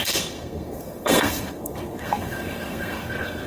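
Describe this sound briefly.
A spoon knocking and scraping against the sides of a bowl while thick tomato-chilli chutney is stirred. The sound comes as irregular clinks and knocks.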